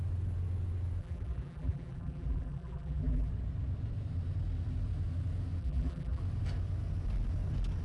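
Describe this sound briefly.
SANY hydraulic excavator's diesel engine running steadily under load, a deep, loud drone heard from inside the cab while the bucket pushes loose soil.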